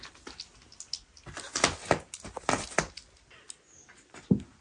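Small clicks and taps from kittens moving about at their food plate, bunched together in the middle, then a single dull thump near the end.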